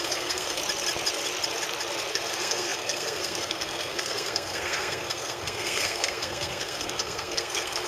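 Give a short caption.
Mongoose bicycle being ridden on a paved path: steady rolling and drivetrain noise, with squeaking from the tyre rubbing on the brake block as the rider pedals.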